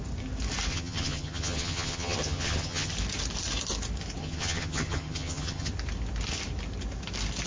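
Clear plastic bags crinkling as they are handled and packed into a padded carrying case, with a couple of sharp taps about three seconds in.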